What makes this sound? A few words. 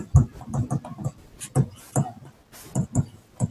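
stylus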